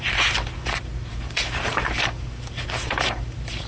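Soft rustles and taps of a paperback picture book being handled and opened to its first page, several short strokes, over a faint steady low hum.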